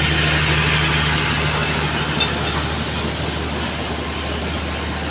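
Diesel generator sets of a Pakistan Railways power van running with a steady low hum.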